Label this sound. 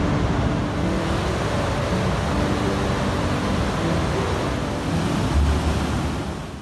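waterfall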